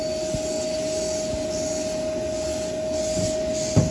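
A vacuum running steadily, with a constant whine, over the crinkling of a plastic trash bag being handled.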